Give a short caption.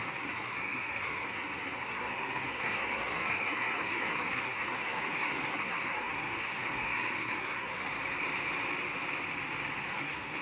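Heavy truck engine running steadily at idle, with a steady hiss over it; most likely the recovery trucks' engines kept running to work the crane and winch.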